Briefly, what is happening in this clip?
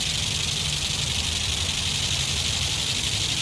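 ANNAX flip-dot display panel with its small magnetic discs flipping over continuously as text scrolls across it: a dense, steady mechanical clatter.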